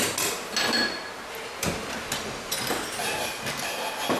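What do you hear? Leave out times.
Metal clanking at a bench pipe vice as a pipe is handled and clamped.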